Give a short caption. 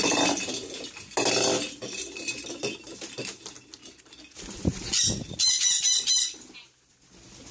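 Pet parrots, a dusky lory and an Alexandrine parakeet.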